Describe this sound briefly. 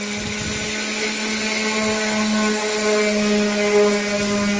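Electric random orbit sander switching on.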